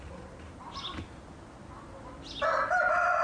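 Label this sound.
rooster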